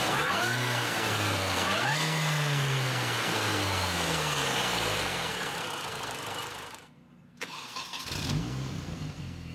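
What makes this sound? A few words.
car engine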